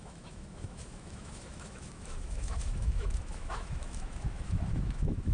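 A dog gives a short, high yelp a little after three and a half seconds in. Under it, a low rumble of wind on the microphone grows louder partway through, with small scattered clicks.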